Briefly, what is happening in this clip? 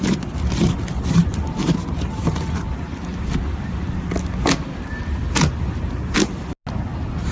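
Hands squeezing and pressing thick slime, giving sharp pops and clicks as trapped air bursts.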